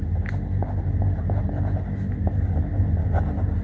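Pen writing on paper: light scratching strokes as a line of words is written out, over a steady low hum.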